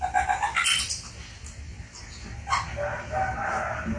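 Baby macaque calling: a quick run of short, high squeaks in the first second, then a longer thin whine near the end.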